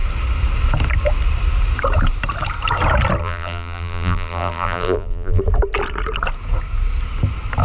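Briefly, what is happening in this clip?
River water rushing and splashing close to the microphone, with a heavy low rumble and scattered knocks and clicks throughout.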